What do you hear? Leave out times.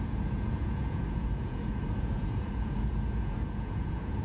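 Cabin noise of a Boeing 737-800 on short final approach, heard at a window seat over the wing: a dense rumble from the CFM56 turbofan and airflow.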